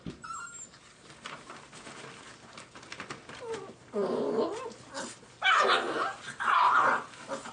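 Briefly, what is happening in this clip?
Five-week-old Dogo Argentino puppies yelping and whining as they wrestle.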